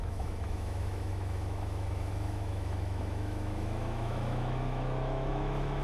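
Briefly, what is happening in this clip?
Polaris Ranger XP 1000 UTV's twin-cylinder engine running in low gear while towing a steel drag across wet clay, its revs stepping up and down a few times.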